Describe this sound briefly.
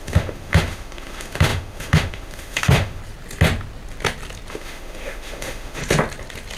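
Paper wrapping and packing tape being torn and peeled off a parcel by hand. Scattered sharp crinkles and crackles come first.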